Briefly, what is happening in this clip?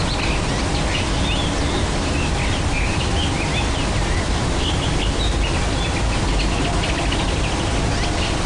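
Bull-headed shrike giving its autumn high-pitched call (takanaki), the territorial call of the season.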